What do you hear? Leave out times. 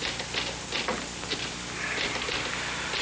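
Typewriter being typed slowly: about fifteen separate key clacks at uneven spacing.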